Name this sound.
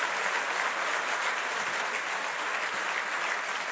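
applause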